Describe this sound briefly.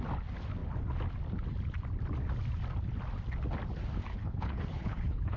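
Wind buffeting the microphone in a steady low rumble, over water splashing and lapping against a kayak.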